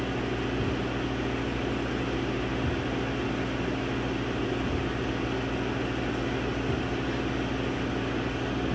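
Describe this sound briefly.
Laser engraver running while it burns a design into wood: a steady machine hum from its motors and fan.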